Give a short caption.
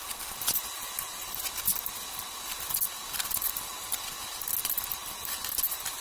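Scattered light clicks and taps of small round typewriter-key letter discs being shifted and set down on cardboard, with a pen tracing around them.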